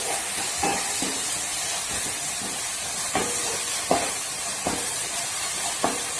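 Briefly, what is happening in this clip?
Chopped onions with green chillies and curry leaves sizzling in hot oil in a black nonstick kadai while they fry.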